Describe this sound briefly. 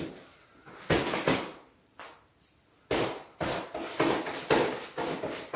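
A string of short, irregular knocks and scuffs from a person shifting about, getting up and bending over on a workshop floor.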